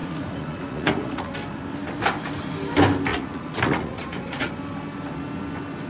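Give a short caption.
JCB 3DX backhoe loader's diesel engine running steadily under load.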